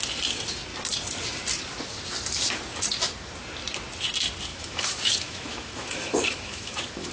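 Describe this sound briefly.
Hard-boiled egg being peeled by hand: the cracked shell crackles and pieces of it drop onto a plastic cutting board, making a string of faint, irregular clicks.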